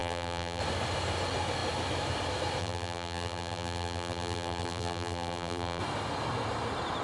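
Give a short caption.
A passenger train of 77 series coaches hauled by a JR Freight DF200 diesel locomotive running past on the track.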